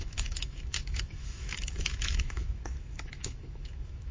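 Plastic packet wrapper crinkling and clicking irregularly as it is handled and folded, with a denser crinkle about two seconds in, over a steady low rumble.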